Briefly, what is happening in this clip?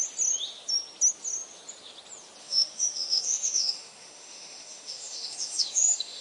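Songbirds singing.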